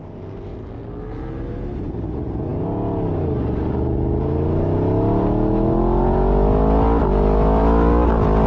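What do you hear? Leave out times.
Yamaha R1's inline-four engine heard onboard at racing speed, its pitch climbing through the gears with quick drops at each change, falling as it brakes for a corner and climbing again on the exit.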